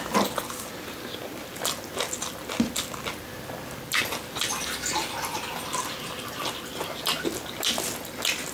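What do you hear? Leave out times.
Fingers mixing and scooping rice and curry on a stainless steel plate: faint scattered clicks and scrapes of hand on metal, with some chewing and lip smacks.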